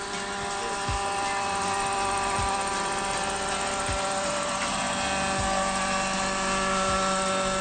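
Radio-controlled scale SA 315 Lama helicopter flying low past: a steady, loud high whine with rotor noise, growing a little louder about half a second in as it comes close.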